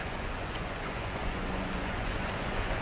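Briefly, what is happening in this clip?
Loud steady rushing noise on an outdoor nest-camera microphone.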